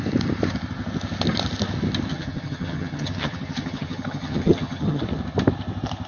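Yamaha Rhino side-by-side's single-cylinder engine running slowly as it creeps down a steep bank into the water, with scattered sharp clicks and snaps.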